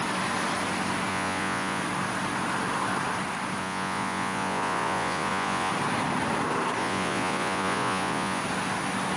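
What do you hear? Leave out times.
Steady road traffic noise that swells and fades gently as vehicles pass, over a low steady hum.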